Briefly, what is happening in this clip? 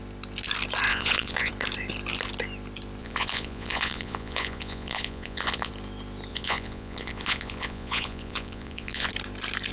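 Clear plastic crinkled and rubbed right against a clip-on lavalier microphone.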